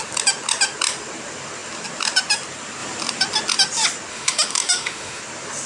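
Rose-ringed (ringneck) parakeet giving short, sharp chirping calls in four quick bursts of two to four calls each, roughly a dozen in all, the loudest near the end.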